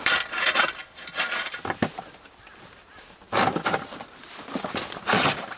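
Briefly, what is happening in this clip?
Fury Gravity camp table parts, hard plastic and metal panels, legs and a box, being handled and fitted together.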